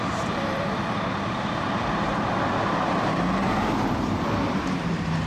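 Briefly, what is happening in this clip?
A 2017 Pierce Enforcer fire engine's Detroit Diesel engine idling steadily.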